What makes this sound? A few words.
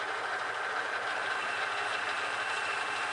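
lathe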